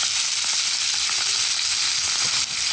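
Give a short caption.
Salt-and-pepper-seasoned beef steaks searing in a hot frying pan, a steady sizzle.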